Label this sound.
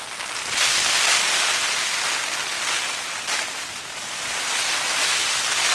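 wind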